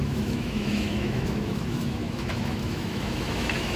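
Steady low engine hum of nearby road traffic, with a couple of faint clicks.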